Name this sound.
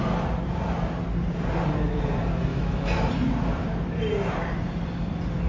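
gym workout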